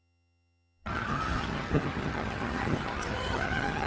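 Silence for about the first second, then outdoor wind noise starts abruptly, buffeting the microphone with a couple of low thumps, and with faint calls or voices in the distance.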